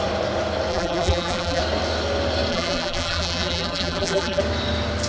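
Steady rain with scattered drops tapping, over a low steady hum of a diesel locomotive's engine.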